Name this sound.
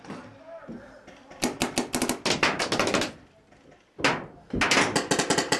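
paintball marker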